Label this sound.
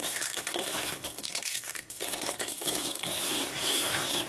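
floral foam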